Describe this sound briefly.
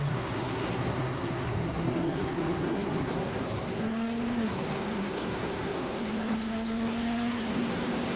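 Wind rushing over the microphone of a moving motorcycle.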